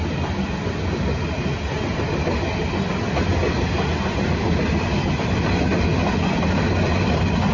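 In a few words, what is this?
freight train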